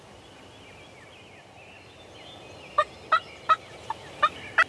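Wild turkey calling: a series of six short, sharp notes about a third of a second apart, starting about halfway through, over faint background chirping.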